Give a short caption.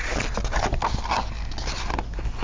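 Pages of a hardcover picture book being turned and handled.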